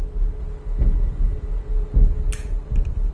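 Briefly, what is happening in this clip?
A metal lighter clicked and clinked several times as it is opened and struck to light a cigarette, over a loud, uneven low rumble.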